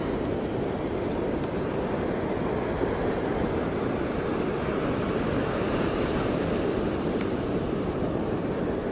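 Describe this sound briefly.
Steady rush of wind on the microphone mixed with the wash of surf on the beach.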